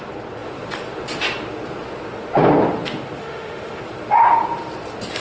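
Metal pouring mold being handled and set down: a few light knocks, a heavy thud about two and a half seconds in, and a ringing metallic clink nearly two seconds later.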